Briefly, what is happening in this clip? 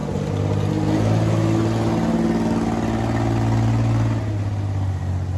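Compact farm loader's engine running under load while it pushes slurry with a scraper blade, its engine speed rising and falling several times as the driver works the throttle.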